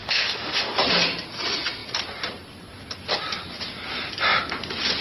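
A few scattered light knocks and clicks with rustling handling noise, in a small shop.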